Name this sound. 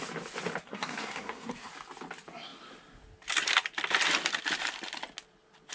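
plastic pots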